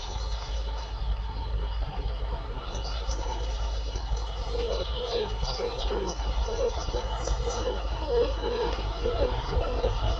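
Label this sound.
birds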